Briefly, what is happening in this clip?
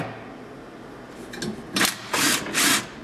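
Hand tools and loose metal parts clinking and knocking against a UTV's frame during disassembly, irregular sharp clicks and knocks throughout.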